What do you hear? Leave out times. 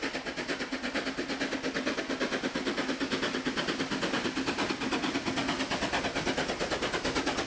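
Ffestiniog Railway narrow-gauge steam train passing close by, with a fast, even rhythm of beats and the rattle of its carriages over the track.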